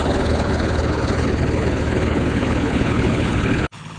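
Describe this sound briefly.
Mahindra 265 DI tractor's diesel engine running steadily while driving a PTO-mounted water pump.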